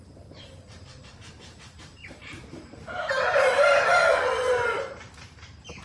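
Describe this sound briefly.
Aseel roosters crowing, four long crows one after another.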